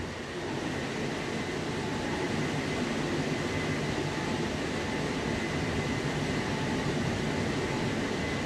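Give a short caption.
WashTec SoftCare2 Pro rollover car wash running, its gantry travelling along the rails over the car with the brushes turning.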